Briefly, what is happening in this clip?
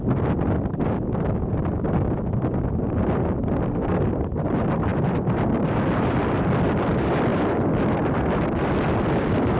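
Storm wind buffeting the microphone over rough sea surf breaking on the shore: a loud, continuous rushing roar.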